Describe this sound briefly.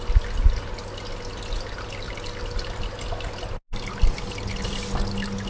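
Aquarium water trickling and pouring, most likely a filter outflow, over a steady low hum.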